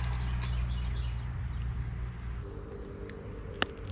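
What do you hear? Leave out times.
A steady low engine hum.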